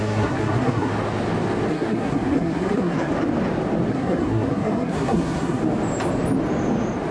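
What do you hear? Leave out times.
Sawmill log-handling machinery running: a steady rumble and clatter of logs moving along a chain conveyor and step feeder.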